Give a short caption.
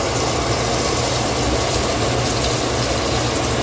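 Butter and oil sizzling in a frying pan, a steady hiss and crackle of food pan-frying, with one sharp tick late on.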